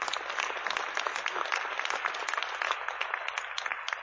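Audience applause: many hands clapping at once, steady throughout.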